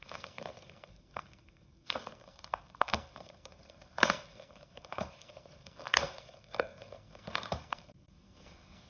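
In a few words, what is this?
squishy toy ball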